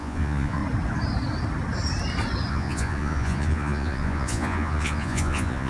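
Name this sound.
birds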